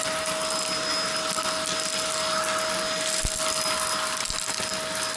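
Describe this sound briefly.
Shark Navigator upright vacuum running with a steady whine while its hose wand sucks debris off a shaggy rug.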